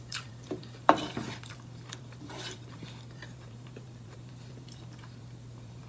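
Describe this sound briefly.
A metal spoon knocking and scraping against a pot of stewed chicken livers and gizzards as pieces are scooped up, with soft chewing.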